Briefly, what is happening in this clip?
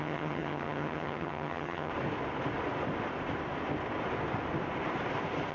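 Torrential rain on a car's roof and windshield, heard from inside the cabin, mixed with the wash of tyres through deep floodwater; a dense, steady hiss with no breaks.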